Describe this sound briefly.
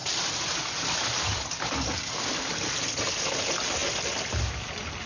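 Briouats frying in hot oil: a steady sizzle.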